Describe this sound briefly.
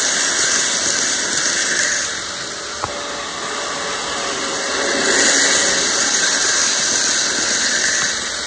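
N scale model train running on its track, Amtrak Superliner passenger cars rolling by with a high, steady hiss of metal wheels and drive.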